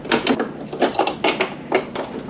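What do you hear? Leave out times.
Metal musky lures, spinner blades and hooks, clinking and rattling as they are dropped one by one into the slots of a tackle box: a quick, irregular run of light metallic clicks and clatters.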